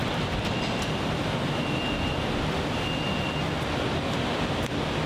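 BTS Skytrain train standing at the platform as its doors open: a steady loud rumble and hiss, with a faint high tone twice near the middle.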